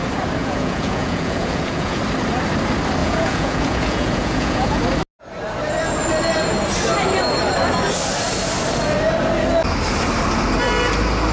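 Busy city street ambience: road traffic and the voices of people around, with no single sound standing out. It cuts off for an instant about five seconds in and comes straight back.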